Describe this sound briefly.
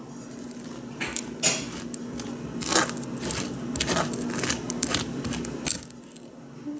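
Table knife spreading black sesame paste over a slice of toast on a plate: irregular scrapes of the blade across the bread and sharp clicks of the knife against the plate, over a faint low steady hum.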